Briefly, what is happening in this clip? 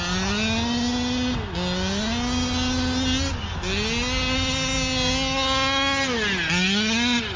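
A radio-controlled truck's motor revving hard and easing off again and again, a pitched whine that climbs and falls with each burst of throttle.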